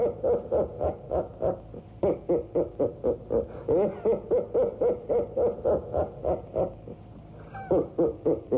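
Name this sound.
experimental music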